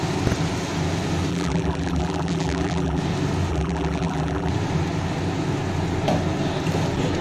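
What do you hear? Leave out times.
Steady low hum and soft hiss of a gas stove burner heating a steel wok.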